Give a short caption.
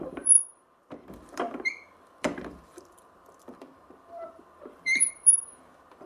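Irregular knocks and clicks of a metal rod worked against a stainless steel ball bearing as it is seated in the hole in a Swiss Army knife's red scale on a wooden workbench, with a few short high squeaks between the knocks.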